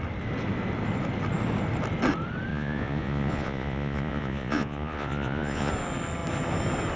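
A homemade RC plane's motor and propeller, recorded by the camera on the plane, with heavy wind rumble on the microphone. The motor's whine twice drops with a click and climbs back up in pitch, about two and five seconds in.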